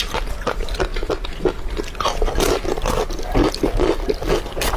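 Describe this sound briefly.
Close-miked slurping and chewing of rice noodles in spicy broth: a run of short, wet slurps and mouth noises.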